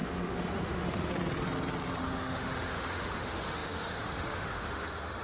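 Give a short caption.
Small waves breaking on a lake beach, with wind.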